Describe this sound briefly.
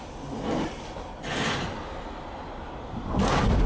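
The sliding doors of a 209-series commuter train closing at the platform.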